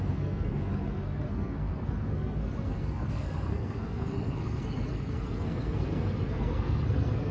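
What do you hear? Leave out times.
Steady city traffic noise: cars and motor scooters driving along a busy multi-lane road.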